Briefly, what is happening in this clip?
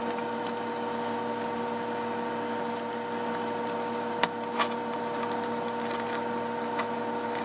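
A steady hum with a constant pitch, and scattered light clicks and taps from hand-tool work on a car heater core's valve and fittings.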